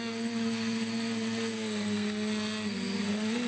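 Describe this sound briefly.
Quadcopter's electric motors and propellers running steadily, heard from a camera mounted on the craft. Their pitch dips and recovers several times as the throttle changes.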